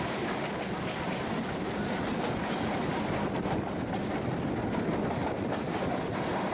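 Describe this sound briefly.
A steam-hauled passenger train on the move, heard close to the track from an open carriage window: a steady, loud rushing rumble of wheels running on the rails.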